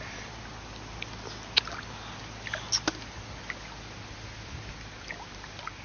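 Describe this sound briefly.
Shallow muddy water sloshing and splashing in short, irregular bursts, with drips, as hands work through the mud for snails.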